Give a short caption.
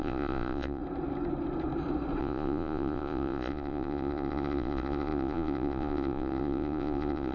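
Steady riding noise of a bicycle, picked up by a GoPro on the ride: tyre and wind noise with a constant hum, and a few sharp clicks along the way.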